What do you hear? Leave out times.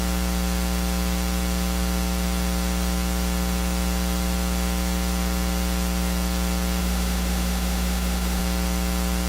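Steady electrical mains hum with a faint hiss and nothing else audible: interference picked up in the recording's audio line.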